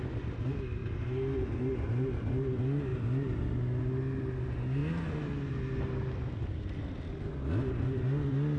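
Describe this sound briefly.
2016 Polaris RMK 800 snowmobile's two-stroke twin engine, fitted with a Bikeman exhaust can, running at a steady note under way.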